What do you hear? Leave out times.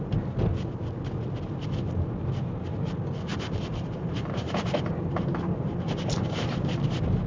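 Steady low road and tyre rumble inside a moving Tesla's cabin.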